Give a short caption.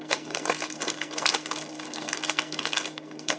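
Trading cards being handled and flipped by hand.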